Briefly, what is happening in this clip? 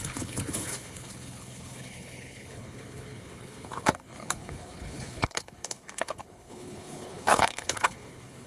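A few sharp clicks.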